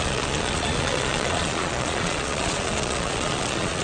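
Thick chicken curry sizzling steadily in a kadai on the stove as it cooks down.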